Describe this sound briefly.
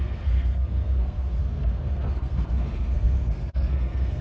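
SNCF TER train running slowly out of the station, heard from inside the carriage as a steady low rumble.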